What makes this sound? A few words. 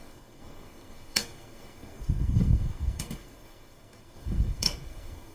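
cooking utensils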